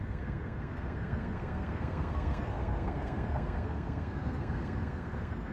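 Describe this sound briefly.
Road traffic at an intersection: buses and cars passing and waiting.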